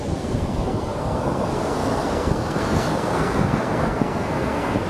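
Ocean surf breaking, with wind rumbling on the microphone; the noise swells about half a second in and then holds steady.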